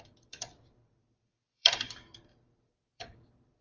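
A few sharp metallic clicks from a socket wrench on the flange bolts of a Honda GX340's gear reduction cover as the bolts are brought halfway tight in a crisscross pattern. The loudest clicks come in a short cluster about two seconds in, with single clicks before and after.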